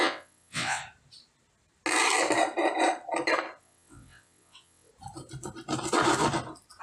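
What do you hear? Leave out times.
Irregular scratchy rustling and scraping noises in short bursts.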